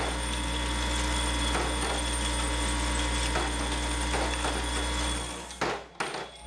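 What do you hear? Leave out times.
Vibratory parts feeder running with a steady electric hum, small metal rods rattling and clicking as they shuffle across its vibrating tray.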